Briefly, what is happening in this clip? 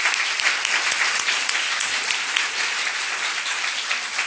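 Audience applauding.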